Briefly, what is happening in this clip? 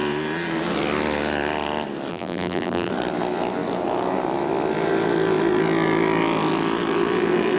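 Mini bike engines racing around a dirt track, a buzzing drone whose pitch rises and falls as the riders go on and off the throttle through the turns.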